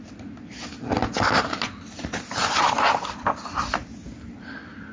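A storybook page being turned by hand: paper rustling and crinkling in several short scrapes between about one and four seconds in.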